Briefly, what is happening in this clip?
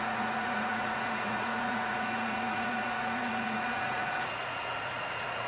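Engine lathe under a heavy cut, 100 thou deep at 0.020 feed, with a hand-ground high-speed steel tool with a chip breaker, breaking its chip into short C and 6 shapes. It makes a steady machine whine with light scattered ticks.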